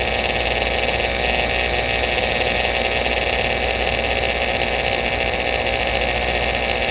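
Steady electrical mains hum with hiss, unchanging throughout.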